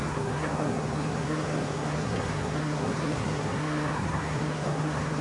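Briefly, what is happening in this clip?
Steady low engine drone with one constant hum that does not change in pitch.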